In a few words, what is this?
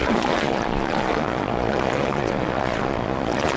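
water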